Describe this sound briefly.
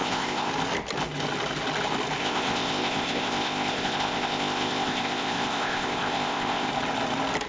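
Food processor motor running steadily, pureeing a thick blue cheese dip.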